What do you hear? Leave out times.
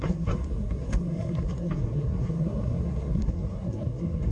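Unpowered soapbox cart rolling down a rough asphalt road.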